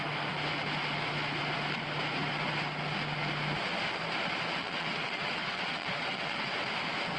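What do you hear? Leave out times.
Suzuki DF90ATL four-stroke outboard running steadily at cruising speed, pushing a freighter canoe along, with the rush of wind and water from the hull.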